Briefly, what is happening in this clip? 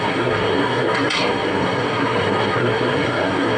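A wooden spatula knocks against a cooking pot while lamb pieces are turned.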